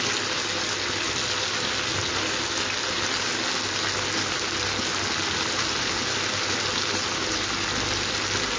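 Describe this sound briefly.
Stew chicken sizzling and bubbling in the pot, a dense steady hiss.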